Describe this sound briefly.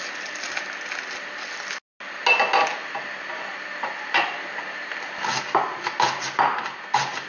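A cucumber being run down a plastic julienne slicer into a bowl.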